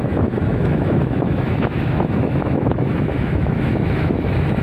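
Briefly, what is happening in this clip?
Steady wind buffeting the microphone.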